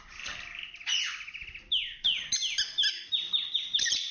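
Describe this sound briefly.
Rosy-faced lovebirds chirping loudly.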